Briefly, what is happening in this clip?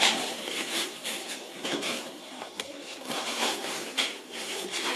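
Cloth rustling in irregular bursts as clothes are handled and pressed into a parachute-fabric storage bag.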